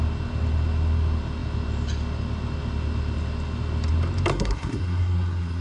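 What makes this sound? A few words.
rumble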